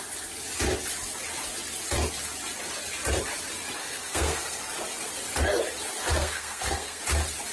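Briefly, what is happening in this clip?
Water running steadily from a tap into a bathtub, with a series of sharp knocks over it.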